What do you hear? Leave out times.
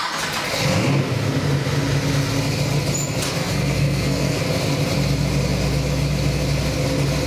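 Ford 351 Windsor small-block V8 crate engine with aluminum heads running on an engine dyno.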